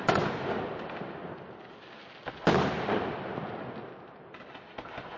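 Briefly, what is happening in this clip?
Aerial firework shells bursting.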